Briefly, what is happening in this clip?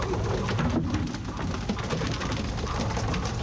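Continuous heavy splashing of sea water alongside a tuna pole-fishing boat, where hooked tuna thrash at the surface, with a steady low rumble underneath.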